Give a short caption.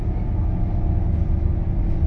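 Inside an Irisbus Crealis city bus under way: steady engine and road rumble, with a faint whine that slowly rises and falls in pitch.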